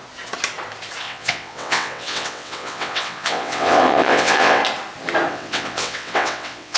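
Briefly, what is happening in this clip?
Irregular sharp clicks of draughts pieces set down on boards and game-clock buttons pressed, over background voices in a hall.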